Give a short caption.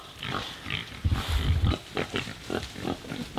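Pigs grunting over and over in short, quick pulses.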